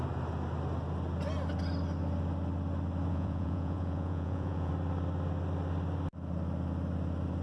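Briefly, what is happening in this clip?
Older Chevrolet pickup truck cruising, its engine and exhaust droning steadily inside the cab.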